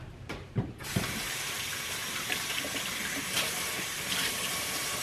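Kitchen sink faucet turned on about a second in, after a few light knocks, and running steadily while hands are washed.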